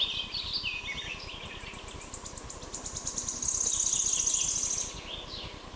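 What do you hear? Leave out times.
Songbirds singing.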